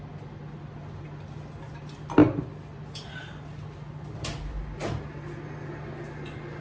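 A single loud knock about two and a half seconds in, then three sharper clicks, over a steady low hum.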